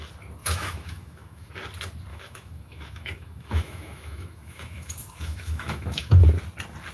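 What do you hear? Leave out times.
Close-up chewing of a lettuce salad: irregular crisp crunches and mouth clicks that go on throughout.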